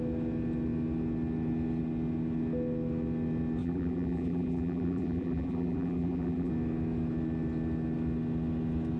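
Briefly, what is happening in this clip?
Cabin noise of an Airbus A320-232 in flight: the steady sound of its IAE V2500 turbofan engines and the airflow, with a low hum of several steady pitches under it.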